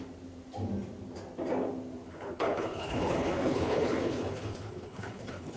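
Schindler Eurolift elevator doors sliding open as the car arrives at a floor: a few clunks, then a rumbling slide that swells from about two and a half seconds in and fades near the end.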